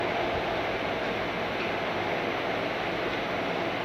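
A steady, even hiss of background noise, the room tone of a small recording room, with nothing else happening.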